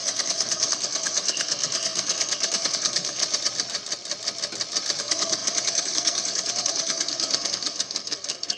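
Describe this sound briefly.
Manisha sewing machine stitching at speed, a rapid, even clatter of needle strokes as fabric is fed through in a curved seam.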